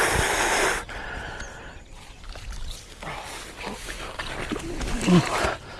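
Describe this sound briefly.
A hooked bass and a mass of weed slop being hauled through the water to the bank on braided line.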